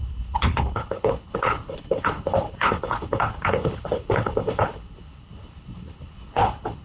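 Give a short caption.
Cooking-utensil sounds at a pot of boiled potatoes.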